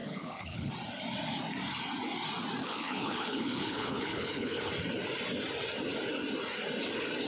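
Water pouring and splashing from the steel buckets of a Persian wheel into its trough, a steady gush that grows a little louder about a second in.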